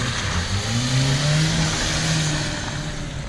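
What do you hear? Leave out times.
Car engine heard from on board, revving up and dropping back again and again as the car is driven hard around an autotest cone course, over a steady rushing hiss of tyre and road noise.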